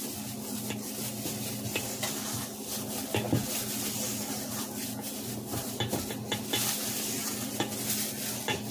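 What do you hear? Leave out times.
A spatula stirring and folding thick bread dough in a stainless steel mixing bowl.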